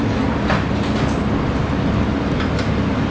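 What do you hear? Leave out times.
Steady low rumble of a motor vehicle's engine in city street ambience.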